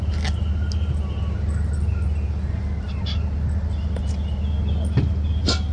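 A steady low hum, with a few sharp clicks and faint high-pitched animal calls.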